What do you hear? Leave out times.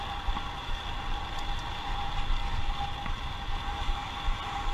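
Bicycle riding on an asphalt city road: wind rumbling on the microphone over a steady hum of tyres and road noise, with a few small clicks and rattles from the bike.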